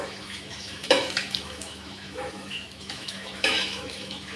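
Steel spatula scraping and clinking in a nonstick kadhai and against a steel bowl as a fried omelette is lifted out and the leftover egg scraped up, with a few sharp knocks, the loudest about a second in and another near the end.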